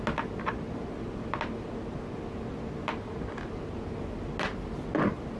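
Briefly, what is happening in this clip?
Light, scattered clicks and taps of porcelain beads and small metal bead caps being handled and set down on a tabletop, about eight in all, some in quick pairs.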